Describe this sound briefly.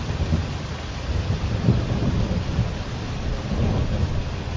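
Thunderstorm: steady rain with rolling thunder.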